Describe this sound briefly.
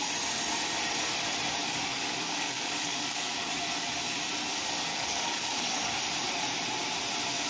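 Vertical band sawmill cutting lengthwise through a large hardwood log: a loud, steady, unbroken sawing noise with the saw's drive running beneath it.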